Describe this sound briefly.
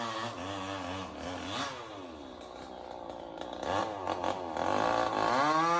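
Two-stroke chainsaw revving and cutting into trembesi (rain tree) wood, its pitch wavering as it bogs under load.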